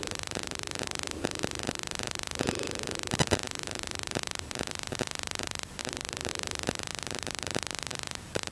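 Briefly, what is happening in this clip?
Steady hiss of an open telephone line on hold while the call is transferred, broken by about ten brief dropouts to silence.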